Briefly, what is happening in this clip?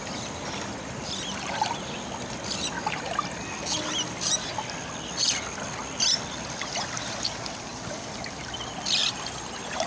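River water running, with a scatter of short, sharp high-pitched sounds.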